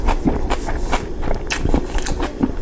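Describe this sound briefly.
Close-miked eating.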